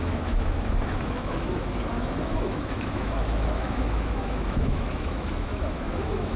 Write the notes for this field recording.
ponte s. antonin, castello, venezia